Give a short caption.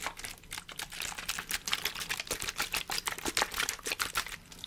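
Two thin plastic water bottles squeezed and handled close to a microphone: a faint, continuous run of small crinkles and taps from the plastic.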